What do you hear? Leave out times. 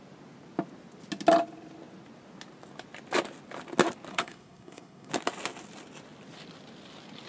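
Packaging being torn open.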